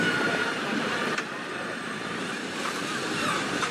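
Modified Land Rover Discovery trial truck's engine running hard as it crawls up a pile of boulders, its tyres scrabbling on the rock. Two sharp knocks come through, about one and a half seconds in and again near the end.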